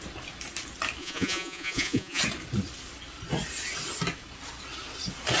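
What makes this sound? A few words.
chewing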